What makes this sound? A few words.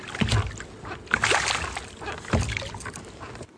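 water splashing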